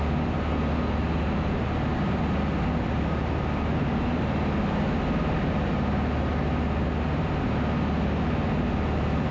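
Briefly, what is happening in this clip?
Small shuttle boat's engines running steadily under way, a loud continuous low drone, with the rushing wash of the churning wake behind it.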